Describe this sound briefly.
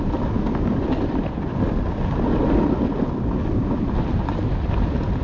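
Skis running over snow with wind rushing across the microphone, a steady noisy rumble.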